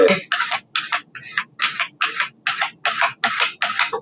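A potter's rib scraping across a soft clay slab in quick back-and-forth strokes, about three a second. The rib is compressing the slab's surface so it will bend without cracking.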